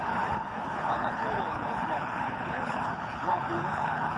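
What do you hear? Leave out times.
Steady road traffic on a multi-lane road close by: cars passing one after another, their tyre and engine noise merging into a continuous hum.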